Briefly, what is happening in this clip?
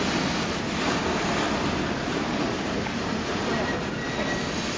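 Freight train of boxcars rolling past, a steady rumble and rattle of steel wheels on rail.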